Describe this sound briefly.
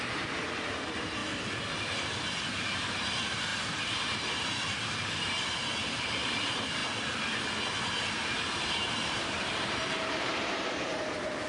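ÖBB Class 1016 Taurus electric locomotive hauling a EuroCity train past at speed: a steady, loud rush and rumble of the locomotive and coaches' wheels on the rails.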